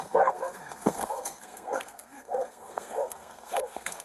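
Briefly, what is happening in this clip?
A captured feral dog, held on a catch pole, barking and yelping in about six short calls. Sharp knocks from handling the pole.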